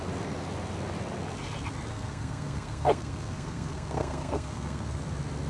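Maltese puppies at play: one short, sharp yelp a little past halfway and a brief pitched whimper about a second later, over a steady low hum.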